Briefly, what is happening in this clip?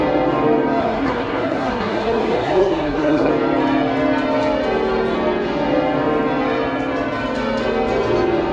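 The ring of twelve heavy church bells at York Minster, cast in 1925, being rung full-circle by a band on the ropes: steady rows of strikes sweeping down in pitch from treble to tenor, one row after another without a break.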